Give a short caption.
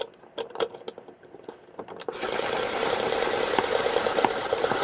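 Hand-crank spiralizer cutting a sweet potato into spiral strands.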